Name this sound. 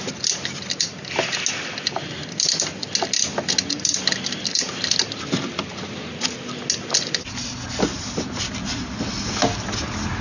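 ratchet wrench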